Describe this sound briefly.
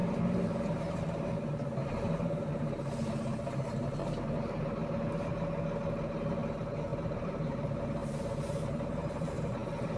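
Iveco boom truck's diesel engine running as the truck moves slowly, heard from inside the cab, with a steady whine above the engine.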